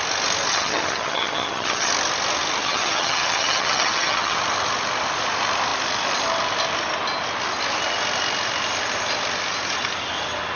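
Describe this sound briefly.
ALCO WDM-3A diesel locomotive approaching with its passenger train.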